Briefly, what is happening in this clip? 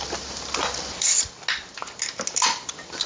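Chopsticks and dishes clicking and tapping during a meal.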